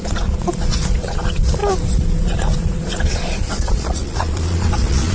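A young baby's short cooing sounds, once about one and a half seconds in and again near the end, over a steady low hum.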